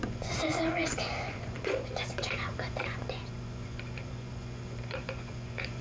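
Bottles being handled: a sharp knock at the start and another about one and a half seconds in, with scattered small clicks of plastic and glass, then quieter.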